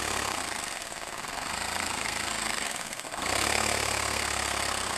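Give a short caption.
Compressed air engine running fast with rapid exhaust pulses.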